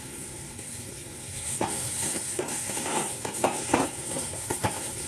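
Onion-tomato masala with black pepper sizzling in a stainless steel kadai, joined about one and a half seconds in by a steel spatula scraping and stirring it in repeated strokes against the pan.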